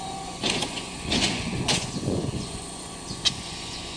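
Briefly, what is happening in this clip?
Sliding passenger doors of a stopped commuter train opening.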